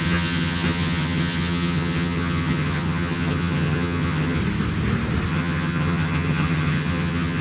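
Intermodal freight train of double-stacked container cars rolling steadily across a railway bridge: a continuous low rumble and rattling clatter of wheels and cars.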